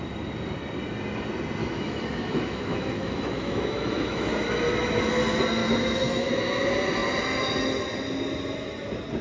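BLS double-deck electric multiple unit running past on the rails, its electric traction whine rising in pitch as it pulls away, over the rumble of the wheels. It is loudest about halfway through and fades as the last car goes by.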